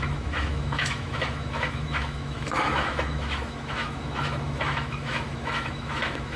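Two-piece self-timed Beast muzzle brake being spun by hand onto a rifle barrel's threads: a run of light metallic clicks, about two or three a second, with a longer scrape about three seconds in, over a low hum.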